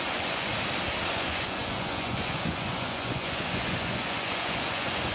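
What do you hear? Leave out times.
Waterfall dropping in several streams into a deep plunge pool: a steady, even rush of falling water.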